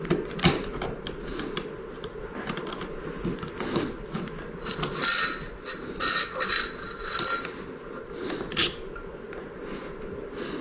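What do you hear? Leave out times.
Small metal hardware on a ceiling light fixture's mounting (washers, nuts, crossbar and threaded rod) clinking and clicking as it is handled and fitted, in scattered sharp clinks, some loud, over a faint steady hum.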